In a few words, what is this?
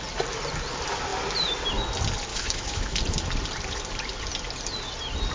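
elephant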